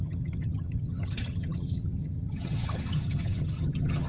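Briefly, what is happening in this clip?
Live freshwater prawns and small fish stirring and flicking in shallow muddy water in a bucket.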